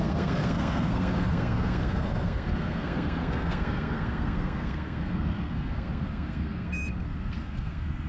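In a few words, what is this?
card reader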